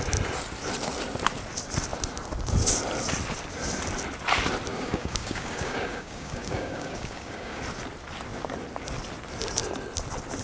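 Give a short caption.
Footsteps on a trail covered in dry fallen leaves, a quiet, irregular crunching and rustling as hikers walk.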